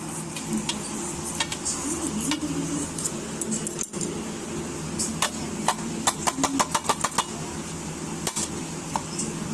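Light clicks and taps of paper cups and cupcakes being handled on a stainless steel plate, with a quick run of about eight clicks in the middle, over a steady low hum.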